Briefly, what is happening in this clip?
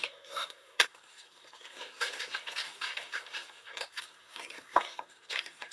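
Sped-up footage of tools and metal hardware being handled: a rapid, irregular string of short metallic clinks, taps and clatters.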